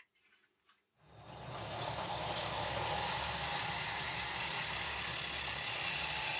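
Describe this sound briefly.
Bench drill press starting up and drilling into a small metal bracket held in a machine vise.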